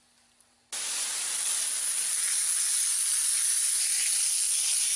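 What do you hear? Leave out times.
Hose jet of water spraying onto a soil-covered cast-aluminium anthill.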